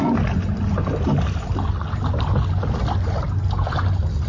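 Water lapping and splashing against the hull of a small boat, with scattered short splashes over a low steady rumble.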